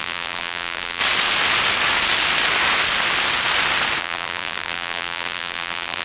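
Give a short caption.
Steady rush of airstream noise on the onboard camera's microphone of an FPV Raptor model plane in flight, with a faint steady hum from its electric motor and propeller underneath.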